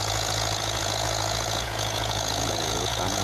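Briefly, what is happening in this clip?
Belarus tractor diesel engines running steadily under load while pulling a disc plough through the soil.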